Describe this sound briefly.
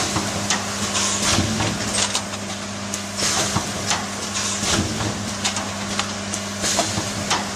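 Cup filling and sealing machine with conveyor running.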